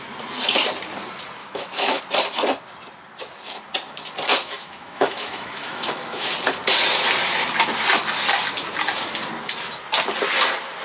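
A large cardboard shipping box being handled and opened: scrapes, rustles and knocks of cardboard, with a longer scrape about seven seconds in.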